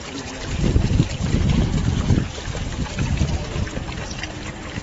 Carpiano (MI), Church square, Italy - the fountain of the church square
water droppings by the fountain of the main square